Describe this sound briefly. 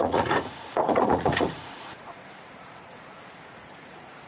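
River stones knocking against stone and wood as they are handled.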